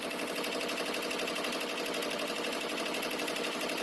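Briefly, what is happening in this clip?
Multi-needle embroidery machine stitching at speed.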